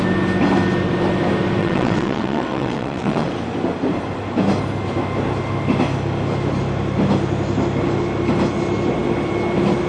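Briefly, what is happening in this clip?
KiHa 120 diesel railcar's engine running under power, heard from inside the car, with a faint whine that rises slowly as the train gathers speed and clicks of wheels over rail joints.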